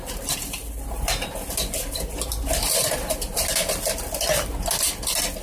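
Red metal hurricane lantern being handled and opened: scattered light clicks and rattles of its wire frame and cap, with a few brief clinks of the glass globe.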